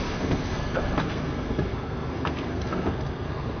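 Heavy storm rain pelting a car's roof and windscreen, heard from inside the cabin as a steady dense hiss with scattered sharper drop hits and a louder knock near the end.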